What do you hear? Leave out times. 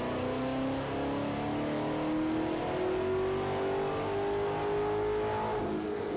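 Supercharged C7 Corvette Stingray's 6.2-litre LT1 V8, with a Hennessy HPE700 upgrade, making a full-throttle pull on a chassis dyno.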